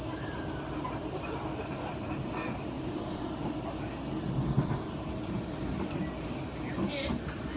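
Steady low rumble of a passenger train carriage running along the track, heard from inside, with faint voices over it. The rumble swells louder for a moment about four and a half seconds in.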